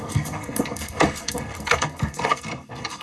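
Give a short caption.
Manual die-cutting machine pulling a plate sandwich with a metal frame die and copper foil through its rollers: a grinding, rubbing run with several sharp clicks.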